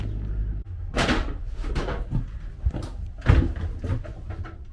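A steady low hum stops abruptly just under a second in. It is followed by a series of knocks, rustles and thumps of things being handled, the loudest about a second in and a heavy thump at about three and a half seconds.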